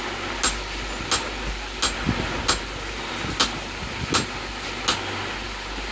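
Small hammer striking a hand chisel to cut a design into an iron die block on a steel anvil: eight sharp metallic taps, about one every three-quarters of a second, stopping about five seconds in.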